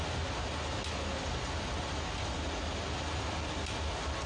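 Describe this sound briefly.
Sirloin steak sizzling in a hot pan: a steady hiss with a low hum underneath and a few sharp pops.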